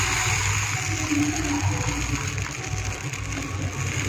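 Wheat-rava adai batter sizzling as it is ladled onto a hot dosa tawa, a steady soft hiss.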